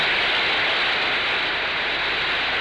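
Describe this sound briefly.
Members of Congress applauding: a dense, steady wash of clapping on an old 1951 speech recording.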